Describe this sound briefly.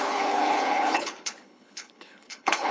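Electric scaffold hoist motor running in two spells, a steady humming whine.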